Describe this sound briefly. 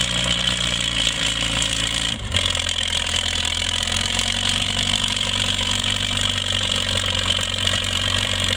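Farmall 400 tractor engine running steadily under load as it pulls a weight-transfer sled.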